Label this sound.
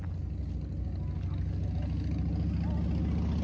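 motorcycle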